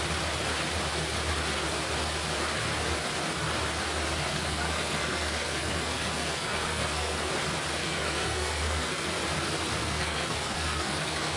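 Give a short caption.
Loud, steady rushing and splashing of water in a sewage lift station's wet well, stirred by a system driven by a 2 HP grinder pump.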